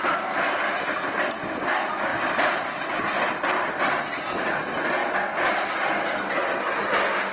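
Hyundai tracked hydraulic excavator demolishing a concrete building: a steady engine-and-machinery clatter with irregular clanks and knocks of metal and rubble.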